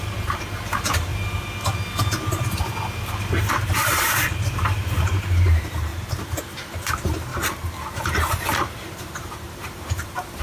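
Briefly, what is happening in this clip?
Drinking straws and pipe cleaners being handled and pushed together: faint rustling and scratching with scattered light clicks and taps.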